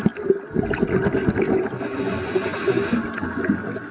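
Underwater bubbling of CO2 gas escaping from the seabed in streams of bubbles, heard as rapid, irregular low pops and gurgles.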